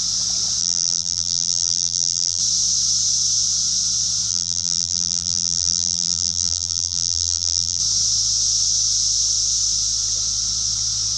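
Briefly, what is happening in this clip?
Shallow creek water hissing and trickling steadily around a wading angler.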